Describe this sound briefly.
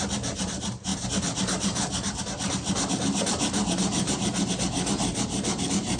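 Felt-tip marker scribbling on paper in rapid back-and-forth strokes, colouring in a flower petal, with a few brief pauses.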